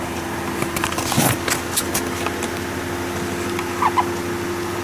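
Soft rustling and a cluster of light clicks from fabric and handling, over a steady low room hum, with a brief faint squeak about four seconds in.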